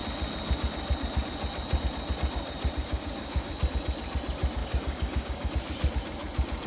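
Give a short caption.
Vehicle engine idling nearby, a rapid, even low chugging. A steady high-pitched whine sits over it.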